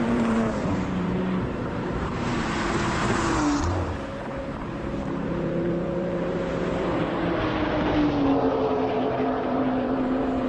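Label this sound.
race car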